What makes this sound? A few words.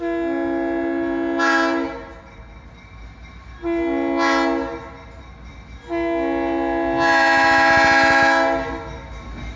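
train horn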